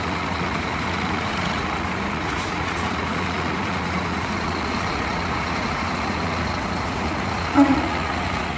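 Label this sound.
bus engine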